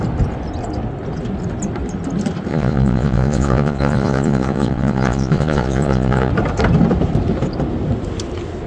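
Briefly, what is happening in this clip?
Wheels rumbling over wooden dock planks, with irregular knocks and clatter from the boards and a low steady rumble throughout.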